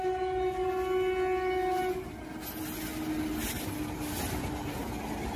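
Train horn held as one long, steady blast that cuts off about two seconds in, leaving the steady rumble and clatter of the passing train.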